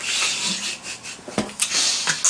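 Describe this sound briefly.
A plastic snack wrapper crinkling in short rustling bursts as it is handled and pulled open.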